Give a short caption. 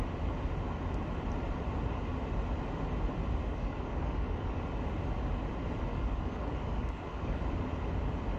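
Steady road and engine noise of a car being driven, a continuous low rumble.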